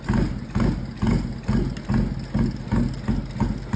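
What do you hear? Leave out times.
Kohler three-cylinder diesel engine from a Gravely JSV3000 side-by-side idling.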